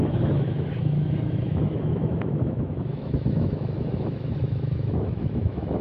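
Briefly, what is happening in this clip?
A vehicle engine running steadily while riding, with wind rushing over the microphone.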